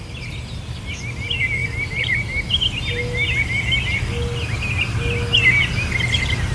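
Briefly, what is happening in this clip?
Small birds chirping busily outdoors, a dense run of short, quick chirps, over a steady low background rumble.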